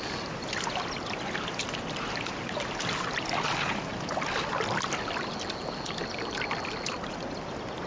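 Lions feeding on a roan antelope carcass in shallow floodwater: faint splashing and trickling water with many small wet clicks, busiest around the middle. A thin, steady high tone comes and goes.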